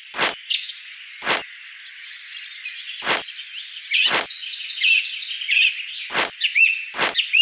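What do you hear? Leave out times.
Small birds chirping and twittering continuously.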